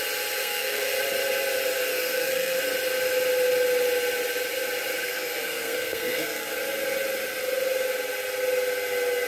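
Steady whir of a small electric motor running, its tone wavering slightly in pitch, with a faint click about five and a half seconds in.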